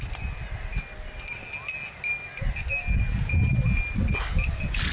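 Wind rumbling on the microphone, strongest a little past the middle, with faint high chirping tones coming and going above it.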